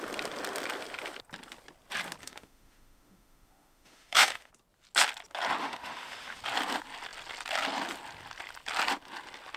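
Plastic bag crinkling as seed bait is poured from it into a plastic bucket, then carp pellets and seeds rustling and scraping as they are stirred with a plastic scoop. A sharp, loud scrape comes about four seconds in.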